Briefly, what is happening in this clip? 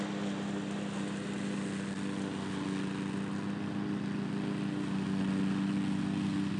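PowerSmart 209cc walk-behind gas mower's single-cylinder four-stroke engine running steadily under load while cutting and bagging grass.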